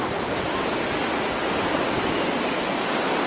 Soundscapes > Nature
This is the sound of me walking along Anna Maria Beach in Florida.
beach, field-recording, florida, people, water, waves